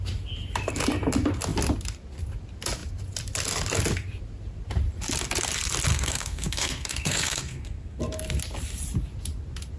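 Paperback manga volumes being gripped, slid along and pulled off a shelf by hand: faint scattered rustling and crinkling with small knocks, busiest in the middle stretch.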